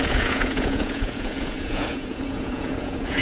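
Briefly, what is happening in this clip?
Mountain bike descending a dirt singletrack at speed: tyres rolling and crunching over dirt and loose gravel and the bike rattling over bumps, in uneven surges. Wind buffets the microphone with a low rumble, and a steady drone runs underneath.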